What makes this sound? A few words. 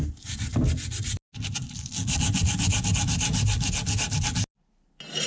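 metal file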